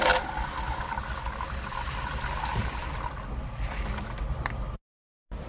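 Okra seeds poured from a seed packet into a plastic jar of lukewarm water: a short burst of pattering and splashing at the start, then a steady low hiss with a few light clicks. The sound drops out to silence for a moment about four and a half seconds in.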